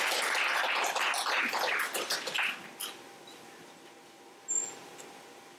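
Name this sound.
applause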